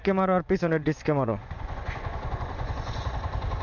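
A freshly serviced Yamaha R15's single-cylinder engine idling steadily, heard plainly once a voice stops about one and a half seconds in.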